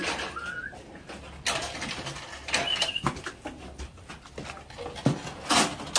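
Nelore cattle being driven through a muddy corral: an irregular run of knocks, thuds and clatter, loudest near the end, with a couple of short rising chirps.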